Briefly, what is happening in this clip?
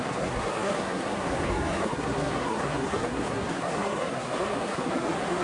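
River current rushing over a shallow, choppy stretch: a steady, even noise of running water.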